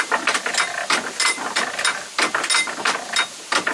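Antique hand-cranked pillar drill (post drill) being turned by its crank: its gearing and self-feed ratchet click quickly and unevenly, with a short pause near the end.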